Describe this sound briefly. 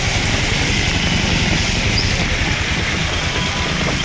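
Vehicle engines running on a flooded street, a low pulsing rumble under a steady hiss of rain and water.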